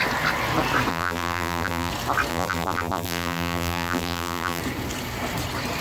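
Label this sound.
duck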